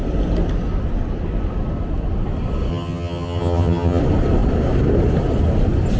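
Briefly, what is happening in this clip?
Steady Manhattan street traffic heard from a moving bicycle: the running engines and tyres of cars, trucks and buses.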